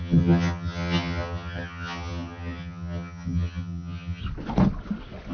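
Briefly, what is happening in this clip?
Wind and water noise aboard a small fishing boat drifting at sea.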